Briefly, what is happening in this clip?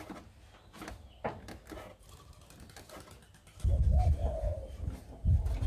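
Clicks, knocks and rustling of electrical cable being handled and fed through a car's engine bay.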